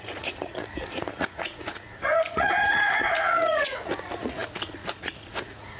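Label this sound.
rooster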